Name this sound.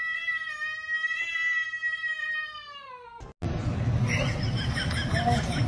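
cat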